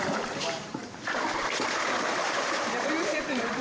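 Water splashing and sloshing as a crowd of crocodiles lunge and thrash in a pool, snapping at meat dangled on a line. The splashing grows louder about a second in.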